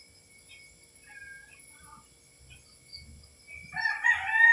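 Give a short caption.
A rooster crowing.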